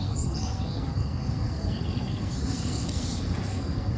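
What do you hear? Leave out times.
Outdoor ambience: scattered small-bird chirps over a steady, high insect drone.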